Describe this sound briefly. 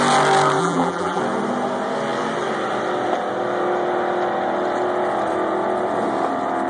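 1980 Chevrolet Monza drag car's engine idling loudly at the starting line.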